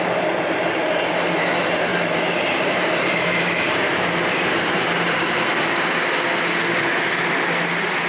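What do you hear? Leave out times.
Toronto Rocket subway train arriving at an underground station platform.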